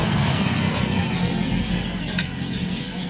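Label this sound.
birds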